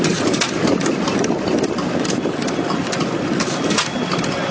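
Small single-cylinder stationary engine running, with a few sharp beats standing out irregularly against a steady mechanical clatter.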